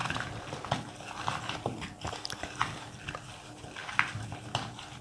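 Hands tossing chopped raw vegetables (carrots, onion, bell peppers, tomatoes, potatoes) with salt and chili powder in a bowl: faint, irregular clicks and rustles of the pieces knocking together and against the bowl.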